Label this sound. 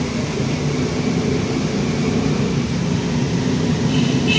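motor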